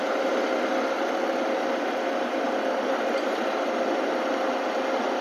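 Steady riding noise from a Yamaha R15M motorcycle under way: a continuous rush of wind with a muffled engine hum and a faint steady tone. It is heard through the rider's wireless clip-on mic, so it sounds thin, with no low rumble.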